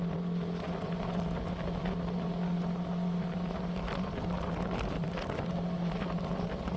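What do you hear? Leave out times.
Engine of the camera vehicle pacing the cyclists, running steadily at cruising speed with a constant low hum, mixed with wind and road noise.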